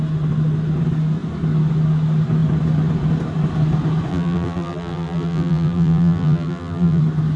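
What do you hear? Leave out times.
An engine running at a steady speed, a constant low drone with noise over it, without speeding up or slowing down.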